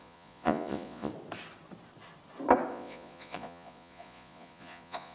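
Knocks and thuds on a wooden pastry board while dough is handled and rolled. A cluster comes about half a second in and a louder knock about two and a half seconds in, followed by a run of light taps and clicks.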